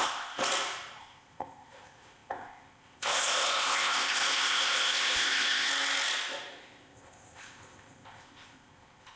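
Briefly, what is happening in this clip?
Cordless impact driver sinking wood screws into 2x4 pine framing: a few short starting bursts.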